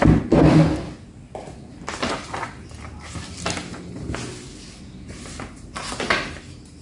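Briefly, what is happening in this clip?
A paper notebook handled and opened on a desk.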